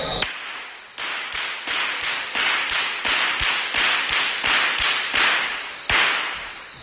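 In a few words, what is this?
whip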